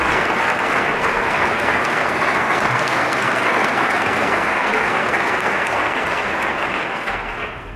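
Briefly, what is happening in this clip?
Concert audience applauding.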